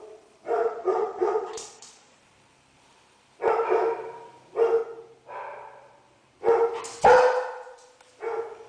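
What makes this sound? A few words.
dog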